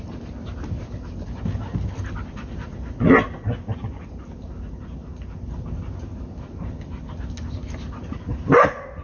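A dog barking twice, two short single barks about five and a half seconds apart, the second louder.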